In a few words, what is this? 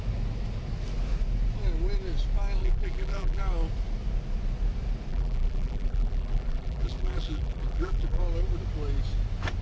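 wind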